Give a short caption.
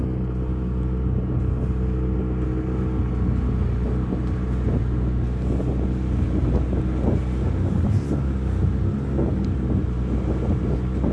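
Boat's outboard motor running steadily, with wind buffeting the microphone.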